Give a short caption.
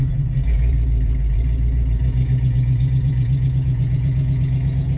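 1971 Chevrolet C10's V8 running through its new dual exhaust with Flowmaster-style mufflers as the truck drives.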